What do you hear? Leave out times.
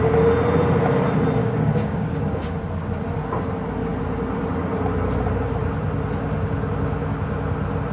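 Hino Rainbow II city bus under way, heard from inside the cabin.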